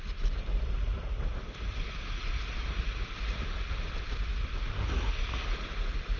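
Wind buffeting the camera microphone in uneven low rumbles, over a steady hiss of surf breaking on the beach.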